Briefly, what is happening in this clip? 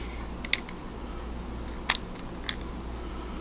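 Irregular small clicks and ticks of a Pentax E50 compact camera's opened metal casing being handled, its parts pressed into place by hand.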